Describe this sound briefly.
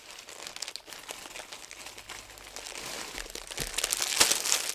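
Haul bags and packaging crinkling and rustling as items are rummaged through.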